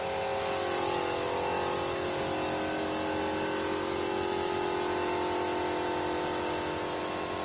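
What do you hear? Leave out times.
Air compressor running steadily for a paint spray gun, its hum wavering slowly, with a steady hiss of compressed air over it.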